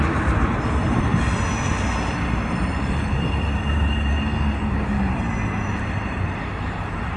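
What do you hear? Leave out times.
CSX diesel locomotive's engine running with a steady low drone as it shoves a track geometry train past, with wheel-on-rail noise.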